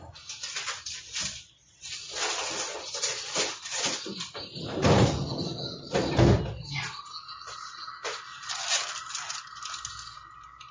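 Things being moved around in a refrigerator freezer drawer, then two heavy thumps, about five and six and a half seconds in, as the refrigerator is shut. A faint steady tone follows.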